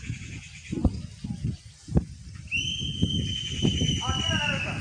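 A whistle blown in one long, steady, high blast of about two and a half seconds, starting a little past halfway, as the signal for the mass sapling planting to begin. Underneath, wind rumbles on the microphone, with a few thumps.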